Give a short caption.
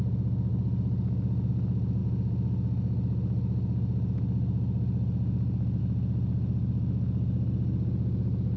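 Touring motorcycle engine running at a steady cruise, a low, even drone with the rush of air and road beneath it and no change in revs.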